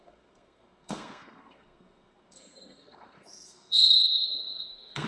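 A basketball bangs on the hardwood court with a long gym echo, then a referee's whistle blows one long, loud blast about three and a half seconds in, followed by another echoing bang near the end.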